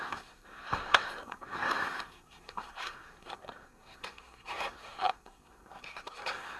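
Putty knife scraping and prying around the inside of a plastic tub to free a lump of glazing putty, with the tub handled and turned: irregular scrapes and rubs, and one sharp click a little under a second in.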